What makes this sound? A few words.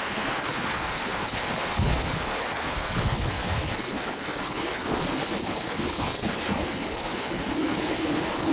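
insect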